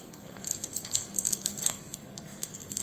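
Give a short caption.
Crinkle filling inside a plush kitten baby toy's arm and ear rustling faintly in short, irregular crackles as fingers squeeze the fabric.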